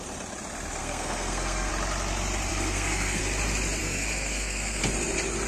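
Passenger bus engine running close by, a steady low rumble, as the bus pulls away along the road. A short click about five seconds in.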